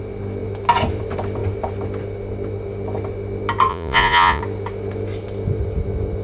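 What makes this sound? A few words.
soldering tools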